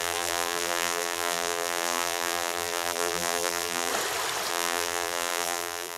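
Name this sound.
stream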